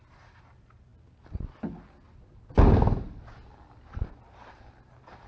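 Side door of a 1996 Mitsubishi Pajero Mini slammed shut a little under halfway through: one loud slam with a short ringing tail. Two lighter knocks come just before it and a softer thump follows about a second and a half later.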